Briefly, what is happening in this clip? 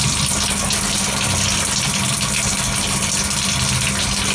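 Water running and splashing steadily in a concrete fish pond as it is drained for cleaning, over a steady low hum.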